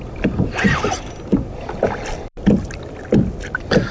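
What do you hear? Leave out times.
Small waves lapping against a fishing kayak's hull on a calm sea: faint, irregular soft slaps and splashes.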